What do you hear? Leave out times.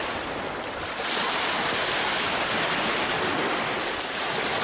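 Ocean surf.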